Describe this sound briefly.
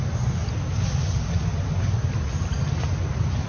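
A steady, high-pitched insect drone held on one tone, over a low rumble.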